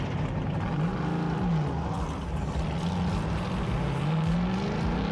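The 1969 Z28 Camaro's 540-cubic-inch Donovan aluminum big-block V8, straight-piped, accelerating on the street. The revs climb and drop quickly about a second in, then climb steadily for a couple of seconds and drop again near the end as it shifts up.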